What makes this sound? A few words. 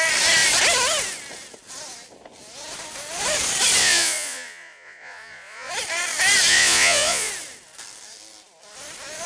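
dirt bike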